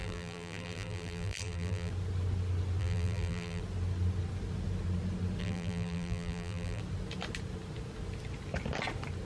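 Piezo click of a long-nosed butane utility lighter, then a low steady rumble for about five seconds as its flame is held to a bundle of dried white sage to light it. Near the end come a few smaller clicks and a louder tap.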